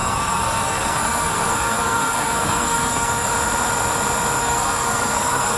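Blade 230S V2 electric RC helicopter running on its pad: a steady high whine from the brushless motor and spinning rotor, over a hiss.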